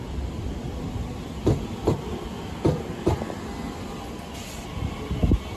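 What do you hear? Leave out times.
Class 345 electric train running past at close range: a steady rumble with its wheels clicking over rail joints in quick pairs, over and over.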